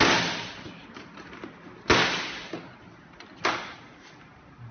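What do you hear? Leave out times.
Plastic casing of a split air-conditioner indoor unit pressed and slapped shut by hand.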